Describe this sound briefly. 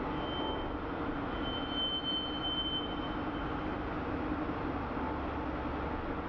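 Steady engine and rail-yard noise, with a few steady tones over a constant rumble.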